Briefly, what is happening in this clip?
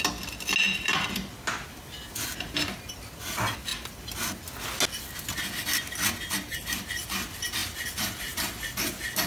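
Metal clicking and scraping as a hook spanner works the stiff, finned exhaust nut loose in a 1961 Norton Manxman 650's cylinder head.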